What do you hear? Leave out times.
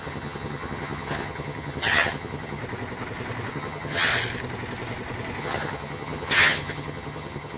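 Engine of a concrete mixer-lift running steadily while wet concrete slides out of its tipped hoist bucket.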